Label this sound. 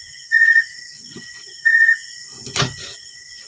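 insect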